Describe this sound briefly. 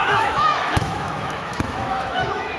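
Red rubber dodgeballs being thrown, bouncing and thudding on a hardwood gym floor, many sharp hits scattered through, under continuous shouting and chatter from players and spectators.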